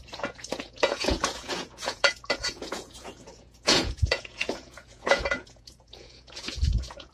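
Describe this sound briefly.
A spoon stirring and scraping mutton and ground spices around a cooking pot during the bhuna stage of a korma, with irregular metallic clinks, scrapes and a few dull knocks against the pot.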